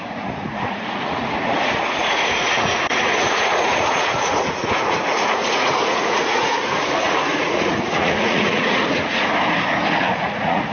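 Blue Angels F/A-18 Hornet's twin jet engines running loud as the jet flies past low with its landing gear down: a steady dense roar of jet noise, with a faint high whine gliding up and down about two to four seconds in, easing slightly near the end.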